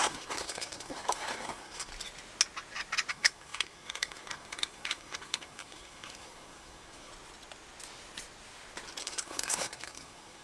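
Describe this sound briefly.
Small battery LED camping lanterns and a flat LED light being handled: clusters of light clicks, rattles and taps with quiet pauses between, a few sharp single clicks standing out.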